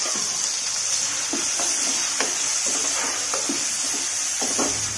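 Pumpkin pieces frying in mustard oil in a pan, giving a steady sizzle, while a spatula stirs in freshly added turmeric, scraping and knocking against the pan several times from about one and a half seconds in.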